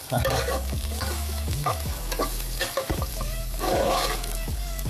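Onion, garlic and ginger frying in hot oil in a granite-coated pot, sizzling, while a spatula stirs them with repeated scraping strokes against the pan, a few a second.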